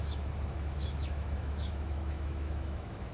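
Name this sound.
bird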